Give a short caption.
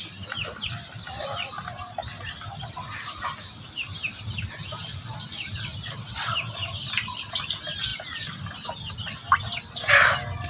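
Chickens clucking and chirping.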